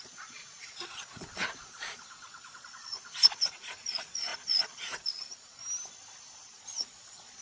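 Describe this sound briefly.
Puppy eating from a bowl.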